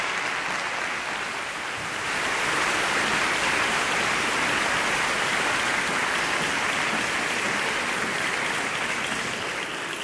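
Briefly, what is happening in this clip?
Audience applauding steadily.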